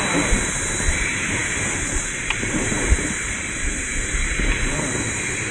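A steady outdoor hiss with a few faint knocks and soft low thumps scattered through it.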